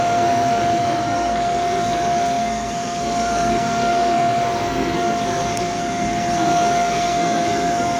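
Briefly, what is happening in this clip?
Bagless upright vacuum cleaner running on carpet: a steady motor whine over the rush of suction.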